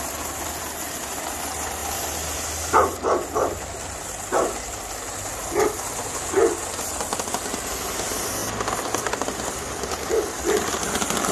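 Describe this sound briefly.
Live-steam model NSWGR C38 class locomotive running with a train of model coaches.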